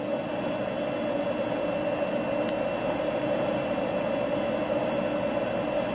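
A steady machine hum, a constant mid-pitched drone with a faint high whine above it, like a fan or ventilation unit running.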